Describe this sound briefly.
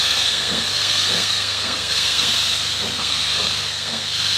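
WD Austerity 2-10-0 steam locomotive setting off with a train: a loud steady hiss of steam blowing from its open cylinder drain cocks.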